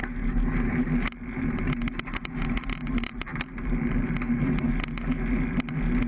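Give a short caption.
Steady muffled rumble of a rigid fat-tyre mountain bike rolling down a dirt singletrack, picked up through the bike-mounted camera, with frequent small jolts and knocks from the bumps in the trail.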